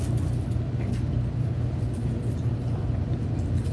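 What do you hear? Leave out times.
Steady low hum of the room, with scattered faint clicks and rustles over it.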